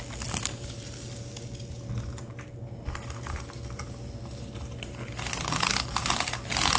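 Small plastic toy figures being handled and moved on a tabletop: light clicks and rattles, much busier in the last two seconds. A faint steady hum runs underneath.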